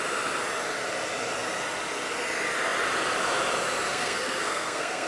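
Handheld hair dryer blowing steadily, drying a freshly applied second coat on a craft board.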